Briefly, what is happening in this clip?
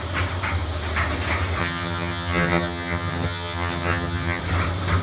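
CAT hydraulic excavator's diesel engine running while its bucket tears apart a building, with repeated crashes and scraping of sheet-metal roofing, wood and debris.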